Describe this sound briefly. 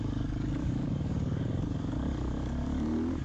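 Enduro dirt bike engine running loud and steady, the revs rising and falling under changing throttle.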